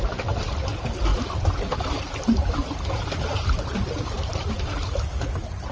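Water sloshing and splashing against a pedal paddleboat moving across choppy water, with wind rumbling on the microphone. The sound cuts off suddenly just before the end.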